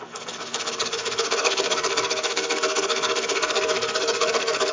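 DeWalt scroll saw running, its fine blade stroking rapidly up and down as it cuts through thin wood, a steady even rasp. It gets louder over the first second, then holds level.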